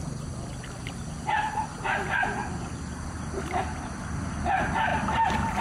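A dog barking in two short runs of high yelps, the first about one and a half seconds in and the second about four and a half seconds in.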